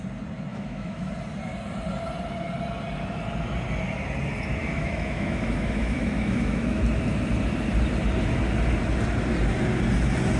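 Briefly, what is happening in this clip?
Rubber-tyred Translohr tram running past on its guided track.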